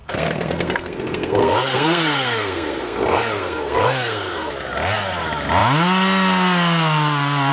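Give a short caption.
Vintage Craftsman 2.4 cubic inch two-stroke chainsaw being pull-started.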